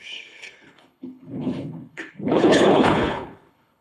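A van's sliding side door being pulled shut: a few short knocks and rustles, then one longer, louder rolling slide that peaks about three seconds in.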